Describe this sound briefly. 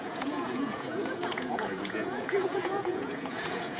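Overlapping chatter of several men's voices exchanging greetings, with no single clear speaker.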